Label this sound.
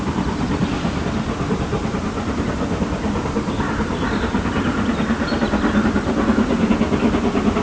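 steam locomotive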